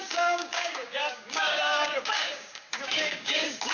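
A group of voices singing together, with hand claps striking at uneven intervals.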